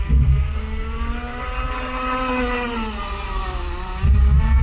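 Two-stroke petrol engine of an RCMK-powered radio-controlled monohull boat running flat out across the water, its pitch rising and then falling as it sweeps past. Low wind rumble on the microphone comes briefly near the start and is loudest near the end.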